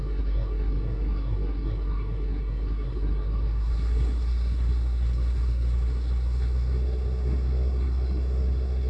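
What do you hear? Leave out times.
Exhaust of a 1990 Ford Ranger's 2.3-litre four-cylinder engine through a Thrush dual-chamber muffler and 2.5-inch pipe, running at idle, loud and close at the tailpipe.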